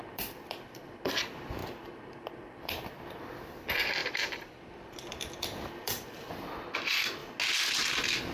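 LEGO Technic plastic pieces clicking and rattling as they are handled and pressed together, with scattered sharp clicks and a louder rattle of loose parts near the end.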